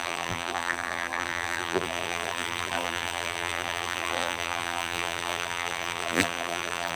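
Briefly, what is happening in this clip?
Creek water running steadily, a constant rushing hiss.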